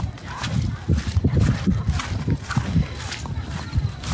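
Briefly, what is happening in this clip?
Footsteps and knocks from a handheld phone while walking, irregular and fairly soft.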